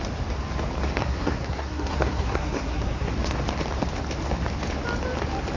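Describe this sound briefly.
Steady rain falling on a concrete terrace and potted plants, heard as an even hiss dotted with many small drop ticks.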